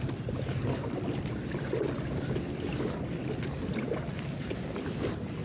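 Small splashes and water lapping around a Lure 10 fishing kayak on the water, with a small knock against the hull about one and a half seconds in, over steady wind noise on the microphone.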